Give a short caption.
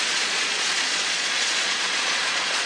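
Florida East Coast Railway freight train's hopper cars rolling past: a steady, loud hiss of steel wheels on rail, with a few faint high tones over it.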